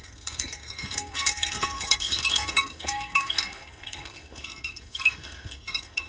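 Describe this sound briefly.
Footsteps crunching and rustling through dry fallen leaves, with light metallic clinking throughout.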